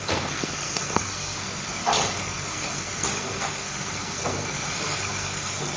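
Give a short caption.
Wooden spatula stirring bitter melon and egg in a stainless steel pan, the food sizzling steadily underneath. Several sharp scrapes and knocks of the spatula against the pan stand out.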